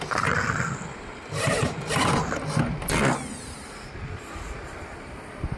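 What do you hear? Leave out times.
Corded electric drill run in short bursts, driving screws into a speaker cabinet's metal mesh grille, with metallic clatter from the grille.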